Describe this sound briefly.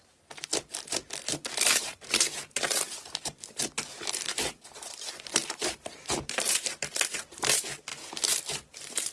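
Hands squeezing, folding and pressing thick slime, giving a dense, irregular run of crackles and pops.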